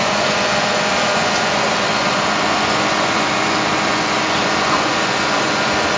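Mobile crane's diesel engine running at steady revs while its boom holds a tower-crane section on the hook: an even, unchanging engine hum.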